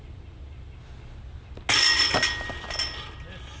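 A putted golf disc striking a disc golf basket: a sudden metallic crash of chains about two seconds in, with a high jingling ring that fades over about a second.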